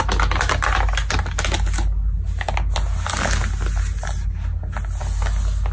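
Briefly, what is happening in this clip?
Glossy Vogue magazine pages handled and turned by hand.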